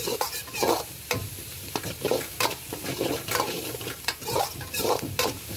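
Steel ladle scraping and knocking against a large metal kadai, stirring moong beans and chopped vegetables frying over a sizzle, in irregular strokes about two a second.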